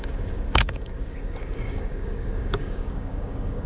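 A sharp plastic click a little under a second in as the blower motor's wiring connector is pulled apart, with a few faint ticks of handling later. Under it is a steady low mechanical hum.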